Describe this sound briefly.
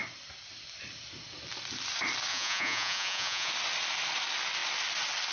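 Food frying in a pan or wok.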